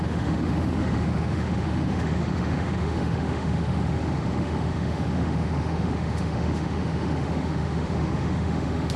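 The Cummins ISC inline-six diesel of a 1999 NovaBus RTS transit bus running at a steady drone, heard from inside the bus.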